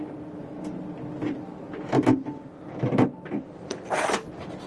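Handling noises as orange plastic air tubing is worked into the push-in fittings of a pneumatic cabinet's valves: a few short knocks and clicks about two and three seconds in, then a brief hiss-like rustle just after four seconds. A steady low hum runs underneath.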